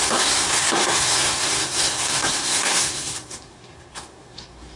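Clothing and a bag rustling as garments are handled and pulled out, with several sharper swishes for about three seconds, then it falls quiet apart from a few faint taps.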